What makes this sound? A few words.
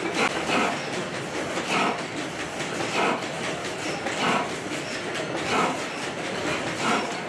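gas engine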